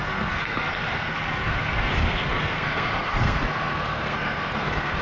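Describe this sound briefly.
Motorcycle riding off from a stop, its engine mixed with wind rushing over the microphone.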